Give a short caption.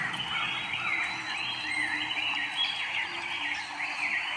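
Nature-sound soundscape: a dense chorus of high, short chirps, each rising and falling, overlapping and repeating rapidly.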